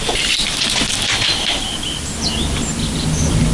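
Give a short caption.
Hand work on wood: quick repeated rubbing and scraping strokes.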